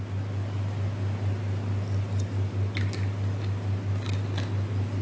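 A steady low hum, with a few light clicks and taps of a bottle and glassware being handled as dilute hydrochloric acid is added to a beaker. The sharpest click comes near the end.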